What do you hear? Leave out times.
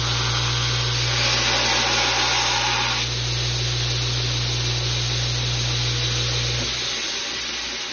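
Wilmont LB1000 2x72 belt grinder running with a steady low hum while a steel knife blank is ground against the belt, the grinding hiss swelling and easing with the passes.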